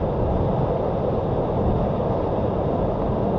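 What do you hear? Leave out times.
Waterfall: a steady, unbroken rush of falling water, heaviest in the low and middle range.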